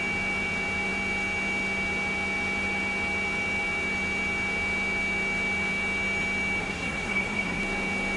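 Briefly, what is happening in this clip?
Steady helicopter noise heard from aboard.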